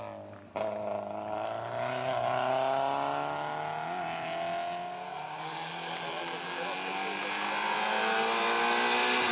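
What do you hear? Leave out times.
A small Group A5 hatchback's engine being driven hard through a slalom, its revs climbing and falling again and again as it works between the cones.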